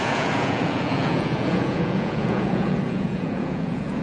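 Jet roar from a formation of military jets passing overhead, dropping in pitch and losing its high hiss as the jets move away.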